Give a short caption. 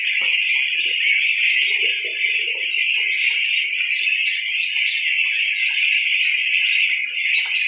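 A large flock of 18-day-old goslings peeping continuously: a dense, steady, high-pitched chorus of many overlapping calls.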